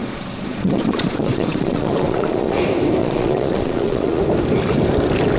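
Wind buffeting the microphone in a steady rumble, with a few sharp clicks and knocks about half a second in.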